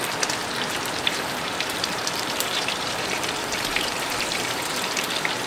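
Heavy rain falling steadily on a camping tarp overhead: a constant hiss dotted with many small drop ticks.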